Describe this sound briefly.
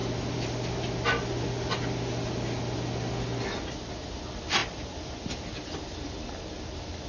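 Steady low machine hum with a few faint light clicks.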